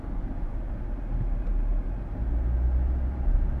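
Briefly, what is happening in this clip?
Steady road noise inside a moving car's cabin: a continuous deep rumble of tyres and drivetrain with the air conditioning fan's hiss on top.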